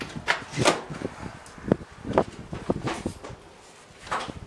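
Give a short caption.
Irregular knocks, clunks and scraping as a Nissan 240SX's rear seatback is worked loose and lifted out.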